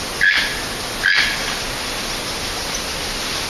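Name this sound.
animal call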